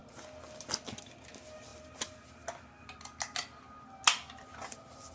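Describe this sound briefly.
Plastic caution tape crackling and clicking as it is handled and wrapped: a handful of sharp crackles.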